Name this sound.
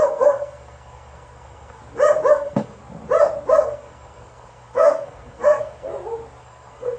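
dog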